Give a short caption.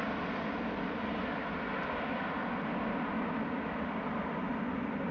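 Jet airliner engines at take-off power. First a British Airways Airbus A320-family jet climbing away.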